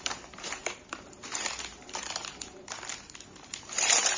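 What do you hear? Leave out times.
Plastic instant-noodle packets and seasoning sachets crinkling and tearing as they are opened and squeezed out, in repeated bursts with quieter pauses between.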